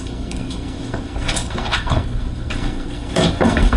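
A few light kitchen clicks, then a sharp smack of a wooden spoon about three and a half seconds in, followed by a couple of quicker knocks.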